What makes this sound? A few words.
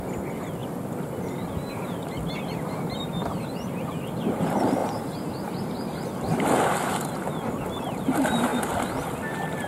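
elephant splashing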